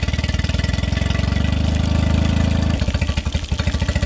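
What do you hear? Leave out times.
Mercury 8 hp four-stroke outboard motor running steadily while it warms up after a cold start, with fast even firing pulses.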